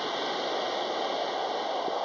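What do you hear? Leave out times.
Heavy surf breaking on a pebble beach.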